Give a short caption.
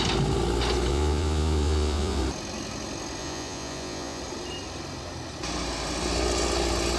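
Caterpillar 950 wheel loader's diesel engine running as it works a log grapple, getting louder under load in a couple of stretches.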